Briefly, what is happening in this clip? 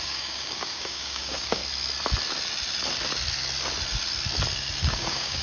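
Small handheld rotary polisher (mini detailing polisher) running steadily with a high-pitched whine and hiss, its pad working on a car's gloss-black bumper trim.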